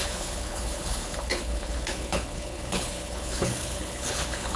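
Metal tongs clicking against a stainless steel saucepan as spinach and bangpung greens are pushed down into boiling water for blanching: light, irregular clicks, one or two a second, over a steady low hum.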